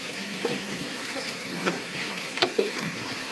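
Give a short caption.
Fishing boat drifting at sea: a low engine hum with water lapping and splashing against the hull, and a few small knocks and clicks.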